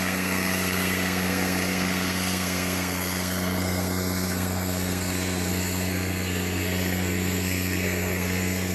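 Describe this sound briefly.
Big Bud four-wheel-drive tractor's large diesel engine running hard, a steady, deep drone.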